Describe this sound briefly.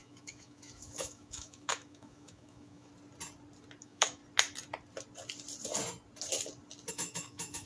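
A plastic pry tool scraping and picking crusty battery-leak corrosion off the metal contacts in a handheld GPS's battery compartment: irregular sharp clicks and short scrapes, with knocks from handling the plastic case, over a faint steady hum.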